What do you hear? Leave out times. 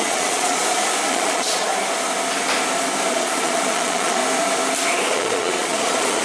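Vacuum cleaner running steadily: continuous rushing air noise with a steady motor hum.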